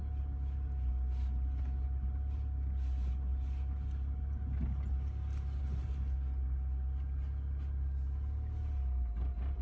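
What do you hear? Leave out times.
Vehicle running down the road, heard from inside the cabin.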